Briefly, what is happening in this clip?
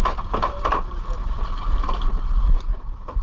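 Fishing boat's engine running steadily under way, a deep rumble with a steady whine on top.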